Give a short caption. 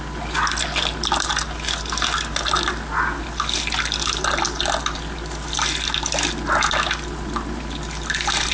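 Coffee trickling and dripping from the spout of a Cuisinart SS-15 single-serve brewer into a ceramic mug, with many small irregular drips over a low machine hum.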